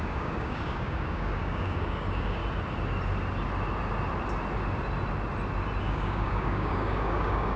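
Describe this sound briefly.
Airbus A320's IAE V2500 turbofan engines on final approach: a steady jet rush that swells as the airliner comes close, with a thin whine slowly falling in pitch.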